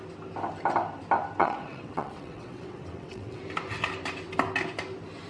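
Soft knocks and light clinks of eggplant slices being taken from an oiled wooden bowl and laid into ceramic baking dishes. A faint steady hum runs underneath.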